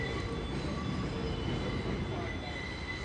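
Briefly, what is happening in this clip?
Elevated subway train passing: a steady rumble with wheels squealing on the rails, the squeals coming and going.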